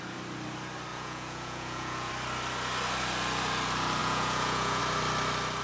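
Harbor Freight Predator 6500 W generator's gasoline engine running steadily, growing louder about two seconds in and dropping away at the very end.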